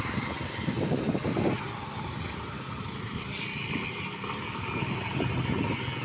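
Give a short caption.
Roadside street traffic: motorcycles and motorcycle tricycles passing one after another.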